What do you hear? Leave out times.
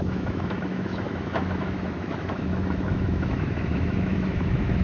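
Kubota RT155 power tiller's single-cylinder diesel engine running steadily under load as it pulls a loaded trailer, with a few faint clicks over the hum.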